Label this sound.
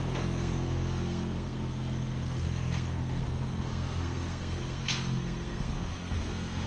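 lawn mower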